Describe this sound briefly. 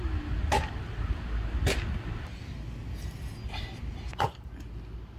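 Dry wood cracking and snapping.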